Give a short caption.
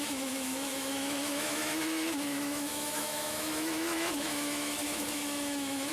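Fisher Fury sports racer's engine driven hard on a sprint run, heard from its open cockpit.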